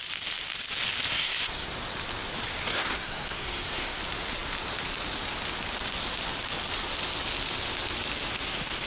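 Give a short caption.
Goat meat frying on a hot rock over a wood fire: a steady sizzle full of small pops.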